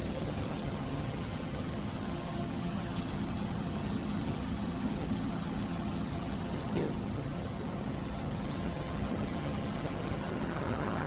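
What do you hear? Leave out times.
Höfler HF 2000L CNC gear hobbing machine running, a steady mechanical hum with constant whining tones.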